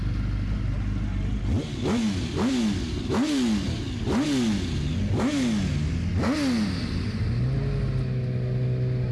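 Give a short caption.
Racing motorcycle engines on a start grid: idling.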